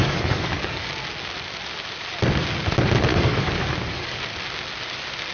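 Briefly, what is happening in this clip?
Aerial firework shells bursting.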